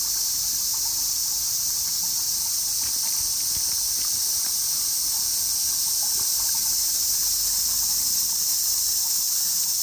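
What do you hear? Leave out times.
A steady, high insect chorus that swells and eases slowly, typical of summer cicadas.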